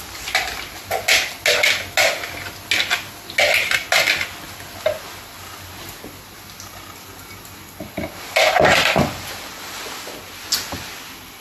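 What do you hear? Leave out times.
A metal kitchen utensil clinking and scraping against a mixing bowl as the egg and potato mixture is scraped out into a frying pan. The sound comes as a run of short knocks and scrapes.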